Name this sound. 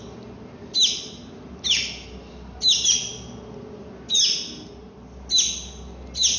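cowbird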